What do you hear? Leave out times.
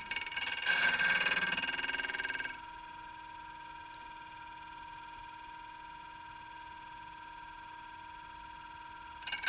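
Tradesman Machinist DC bench grinder running with a steady whine.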